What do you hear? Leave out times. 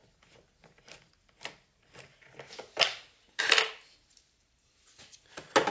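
Scattered light clicks and clinks, a few at a time with pauses between, as a hand tool turns out small Torx screws from a snowmobile's plastic dash console.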